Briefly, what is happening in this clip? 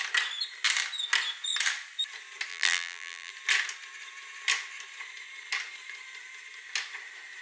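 Marbles clicking against the plastic track and loading cup of a motorised chain-lift marble elevator.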